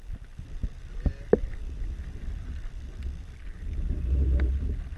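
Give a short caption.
Uneven low rumble of wind buffeting the microphone.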